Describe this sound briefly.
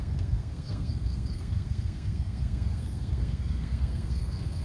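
Outdoor ambience of insects chirping.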